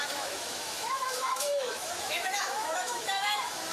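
Several children's high-pitched voices chattering over one another, with no single voice standing out.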